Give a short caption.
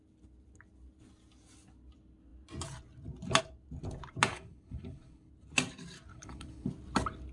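Metal ladle stirring and spooning sauce over radish chunks in a stainless steel pot: repeated irregular clinks and knocks of the ladle against the pot, with liquid sloshing.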